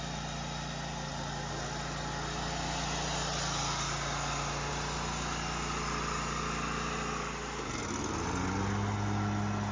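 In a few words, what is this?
lawn mower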